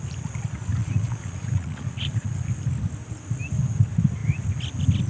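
Low rumble of wind on the microphone, with birds chirping in short high calls several times, more of them near the end.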